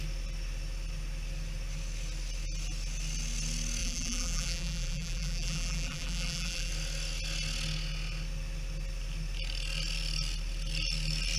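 Wood lathe running steadily while a hand-held turning tool cuts a small spinning wooden workpiece: a hiss of cutting wood that comes and goes as the tool is worked, over the lathe's steady hum.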